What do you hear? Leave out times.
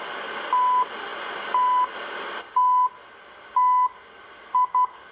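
The CHU Canada shortwave time signal on 3330 kHz, received in AM on a small DSP SDR receiver and heard through its speaker.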